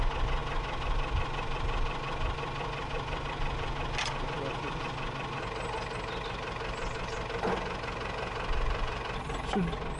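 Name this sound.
diesel engine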